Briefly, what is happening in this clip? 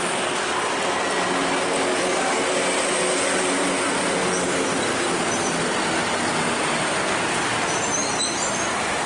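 Busy road traffic: heavy trucks and motorcycles passing, with their engines running over constant tyre and road noise.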